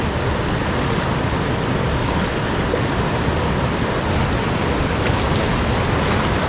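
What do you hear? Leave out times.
River water rushing in a steady, unbroken noise.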